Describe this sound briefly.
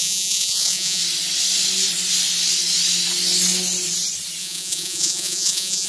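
Garden hose spray nozzle hissing steadily as a jet of water showers onto soil and plants.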